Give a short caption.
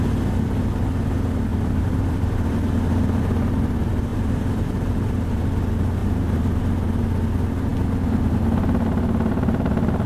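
Helicopter's rotor and engine running steadily, heard from inside the cabin as it descends on a landing approach.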